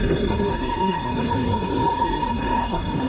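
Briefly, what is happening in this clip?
Diesel switcher locomotive towing retired R32 subway cars, its engine running under steady high-pitched wheel squeal on the curved track.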